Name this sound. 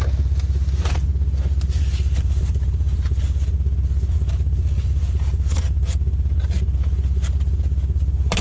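car interior trim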